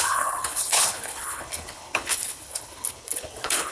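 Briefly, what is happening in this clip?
Irregular light clicks and knocks, about eight of them, spaced unevenly, from a mechanical rack-and-pinion steering gear being worked by hand as its rack slides in the housing.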